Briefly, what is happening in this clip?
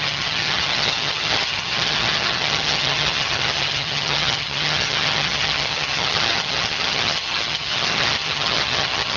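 Heavy rain pouring in a severe storm, a steady loud downpour drumming on surfaces with no letup.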